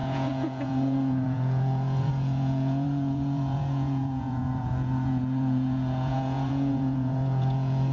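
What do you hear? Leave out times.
Suzuki Carry mini truck's small three-cylinder engine held at steady high revs while the truck circles in mud.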